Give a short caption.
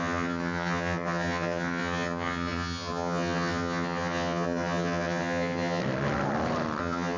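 Several motocross bikes' engines revving together, their pitches rising and falling over one another as the riders work the throttle and shift.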